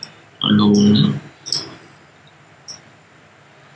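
Three sharp computer mouse clicks, spaced a second or more apart, as the pointer works on a keyframe graph.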